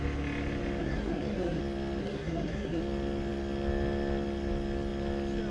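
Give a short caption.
A motor running steadily.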